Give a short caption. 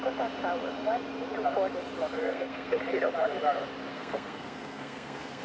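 Boeing 737-8 MAX airliner idling on the ground.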